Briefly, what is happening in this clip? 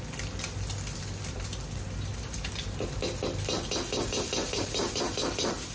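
A metal ladle knocking and scraping in a carbon-steel wok as egg and rice are stir-fried over a gas wok burner, with sizzling.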